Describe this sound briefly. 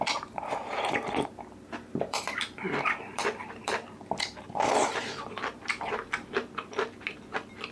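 Close-miked eating sounds: a person chewing a mouthful of oyster rice soup.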